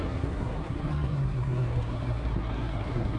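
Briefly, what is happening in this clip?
Motorcycle engine running steadily while riding along a street, picked up by a camera mounted on the bike, with wind noise on the microphone.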